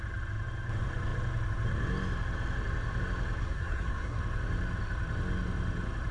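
Side-by-side off-road vehicle engines running with a steady low rumble while one machine is driven through deep mud.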